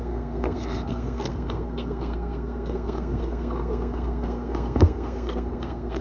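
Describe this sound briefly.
Close-miked chewing and mouth sounds of a person eating rice and fried milkfish with her fingers, with a few sharp clicks.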